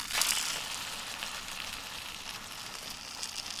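Chicken in olive oil sizzling and crackling inside a hot foil packet, with the foil rustling as a fork picks at the pieces.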